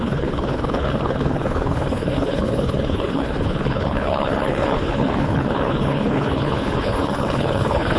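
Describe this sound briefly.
Police helicopter flying nearby.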